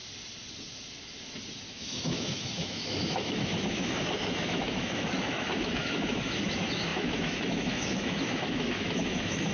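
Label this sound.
train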